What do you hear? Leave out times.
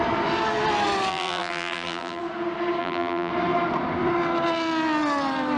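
Endurance race cars passing at speed, one after another. Each engine note falls in pitch as the car goes by.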